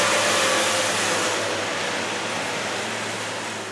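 Diesel passenger train passing close by, a steady engine drone under the rumble of its wheels on the rails, fading over the last second as the last car goes by.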